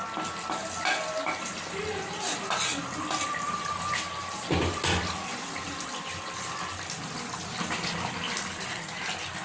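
Chicken masala bubbling and hissing in an aluminium pot as it cooks down to drive off its excess water, with a wooden spoon clicking and scraping against the pot and plate while chilli powder is added and stirred in. A heavier thump comes about four and a half seconds in.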